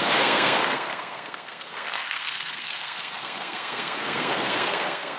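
Ocean surf washing in: a noisy rush of waves that swells at the start, eases off, and swells again about four seconds in.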